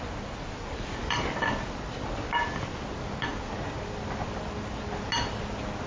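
A handful of light clinks and taps from kitchenware being handled as fish fillets are pressed into a dry spice coating on a plate and set on a cutting board. A couple of the clinks ring briefly. The taps are spread a second or two apart over a quiet room.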